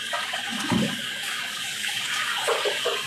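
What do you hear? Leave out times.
Steady rush of water, with a few sudden louder knocks scattered through.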